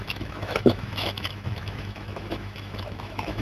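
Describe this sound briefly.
Close-miked eating by hand: irregular wet chewing and lip smacks as mouthfuls of rice and fried pomfret are eaten, with fingers picking at food on a wooden tray. A low steady hum runs underneath.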